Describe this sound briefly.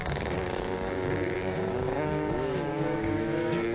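Yamaha RX-King 135 two-stroke single-cylinder engine running on the move, its pitch falling and rising with the throttle a few times.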